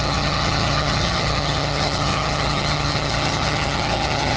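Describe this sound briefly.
Engine of a walk-behind power reaper running steadily under load while cutting crop.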